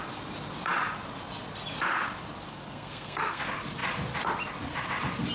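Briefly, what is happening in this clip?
A kitchen knife slicing through a small piece of food and striking a wooden cutting board.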